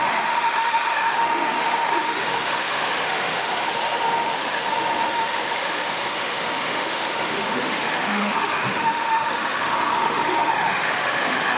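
Marx tin-plate toy diesel locomotive running steadily, its electric motor giving a steady whine over the rattle of metal wheels on tin track as it pulls a train of cars.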